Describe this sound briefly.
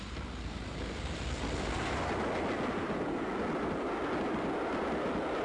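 Steam train passing at speed.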